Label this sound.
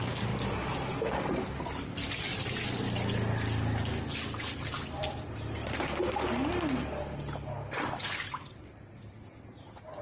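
pouring water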